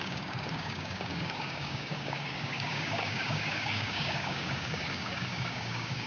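Bicycle tyres rolling through shallow floodwater, a steady wash of splashing water that is strongest in the middle.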